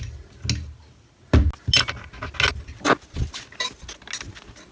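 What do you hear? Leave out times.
Irregular metallic clicks, clinks and short rattles of the Arbortech TurboPlane carving disc, its spacers and the spindle flange being fitted by hand onto an angle grinder, with light knocks as the grinder is handled.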